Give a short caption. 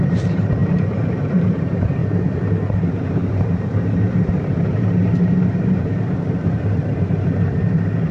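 A watercraft engine running steadily at high power as it drives the flyboard, a continuous drone with the rush of churned water.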